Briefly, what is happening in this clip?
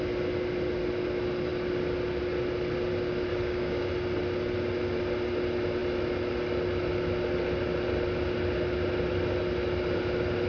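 Shopsmith 10ER driven by belt from a Leeson 3/4 HP DC motor, running steadily without load in medium range at about 1600 rpm and up. It makes a steady hum with a constant tone over a low rumble.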